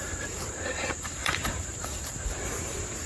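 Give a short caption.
A steady, high-pitched insect chorus of summer insects, with a few sharp slaps of light-contact strikes landing during sparring.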